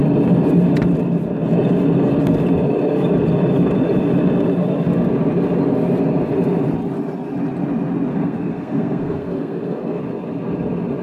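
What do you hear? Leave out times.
Manually operated Wengers potter's wheel spinning, its drive running with a steady whir.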